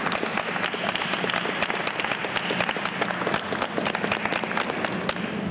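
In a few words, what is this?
applause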